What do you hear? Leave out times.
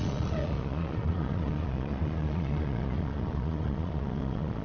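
Semi truck's diesel engine idling steadily, heard from inside the cab.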